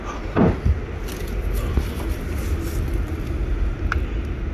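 Hurricane-force wind outside the house, a steady low rumble likened to a freight train coming through. A single sharp thud about half a second in, and a faint click near the end.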